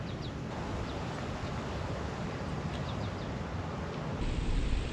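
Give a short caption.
Outdoor field ambience: steady wind noise with a few faint, short, high bird chirps.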